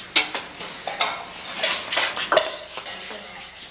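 Several short, sharp clinks of tableware being handled, about five in four seconds.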